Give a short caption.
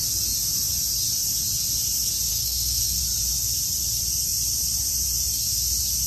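A steady, high-pitched chorus of summer cicadas, with a low hum underneath.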